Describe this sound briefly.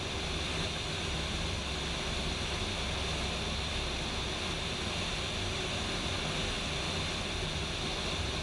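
Light single-engine propeller airplane's piston engine and propeller running at reduced power through final approach, touchdown and rollout, with wind rushing over the outside-mounted microphone.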